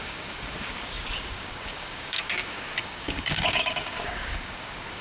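Handling noise as a just-landed largemouth bass is picked up off the boat deck and unhooked. A few sharp clicks come about two and a half seconds in, and a louder cluster of knocks and clicks around three and a half seconds in.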